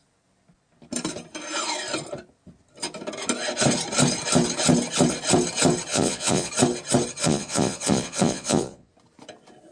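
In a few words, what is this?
scraping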